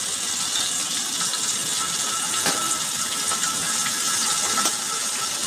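Food frying in hot oil in a pan: a steady loud sizzle with a few sharp pops of spattering oil.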